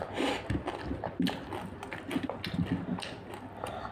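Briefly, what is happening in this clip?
Close-up eating sounds: chewing, lip smacks and small crunches, irregular and unhurried, as people eat rice and boiled leafy greens by hand.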